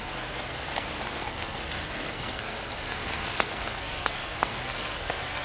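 Steady rain falling, an even hiss dotted with single drops ticking, one sharper tick a little past the middle.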